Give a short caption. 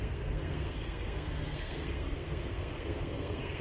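Jet engines of a narrow-body airliner taxiing at idle thrust: a steady, continuous roar with a strong low rumble.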